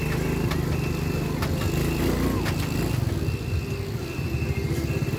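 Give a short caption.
Small motorbike engine running steadily, a low continuous drone that holds through the whole stretch.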